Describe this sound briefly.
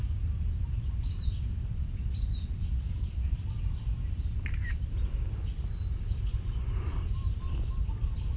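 Small birds chirping in short, scattered calls over a steady low rumble, with a faint steady high-pitched tone running underneath.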